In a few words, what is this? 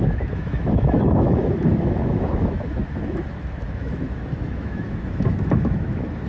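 wind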